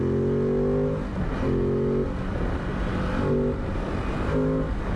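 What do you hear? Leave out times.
Ducati DesertX Rally's 937 cc Testastretta V-twin accelerating hard from a launch. The engine note climbs in pitch, drops back at each of several upshifts, and climbs again.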